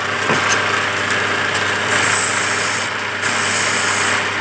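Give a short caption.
A few light clinks and knocks as turned teak chess pieces are handled.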